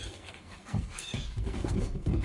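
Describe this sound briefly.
Central Asian Shepherd puppies scuffling and scrambling on a wooden floor, with soft thumps and rustles as they paw and mouth at a hand.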